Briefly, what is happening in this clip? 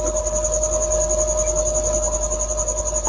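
Cricket chirping: a steady, rapidly pulsing high trill over a faint low hum.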